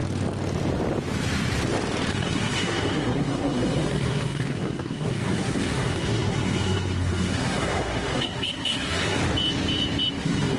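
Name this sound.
motorcycle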